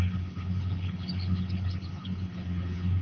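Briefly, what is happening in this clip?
An engine running steadily at low speed, a low hum that wavers in loudness.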